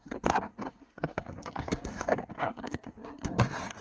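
Phone handling noise: a quick, irregular run of knocks, clicks and rubbing as the phone is moved about close to the microphone.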